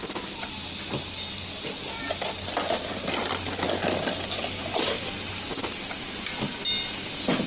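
Food sizzling in a pan, with sharp clinks and knocks of metal utensils and vessels scattered through it, a few of them ringing briefly.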